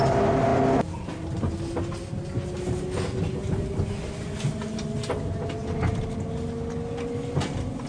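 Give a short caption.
JNR 189-series electric train heard from inside the passenger car, pulling away and accelerating. Its traction motors and gears make a whine of several tones that rises slowly and steadily, with scattered short clicks of the wheels over rail joints.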